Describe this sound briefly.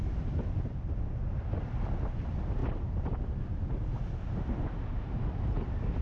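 Strong wind buffeting the microphone over the rush of waves along a sailboat's hull under sail in rough sea, steady and loud, with brief splashes now and then.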